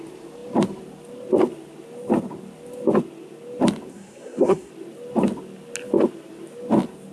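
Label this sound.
windscreen wiper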